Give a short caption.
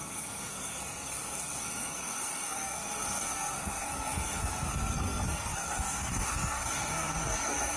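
Small gas turbine of a radio-controlled jet helicopter, a scale Airbus EC-135, running on the ground.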